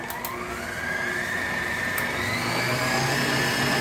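Electric stand mixer starting up after a couple of clicks, its motor whine rising in pitch over the first two seconds or so and then running steady as it creams butter and sugar.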